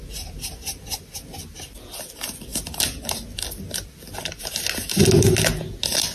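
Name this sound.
brush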